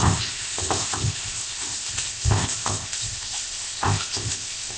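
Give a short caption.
Onions and carrots sizzling in olive oil in a frying pan, with a steady hiss. A wooden spoon scrapes and knocks against the pan at irregular moments as they are stirred.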